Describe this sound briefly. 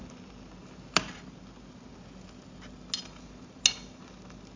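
Small metal spatula tapping and scraping against a miniature wok as popcorn is scooped: a handful of sharp, light clicks.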